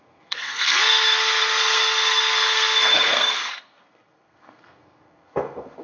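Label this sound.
power drill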